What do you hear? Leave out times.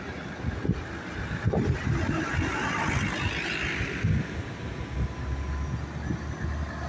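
Farm tractors' diesel engines running as a convoy drives past.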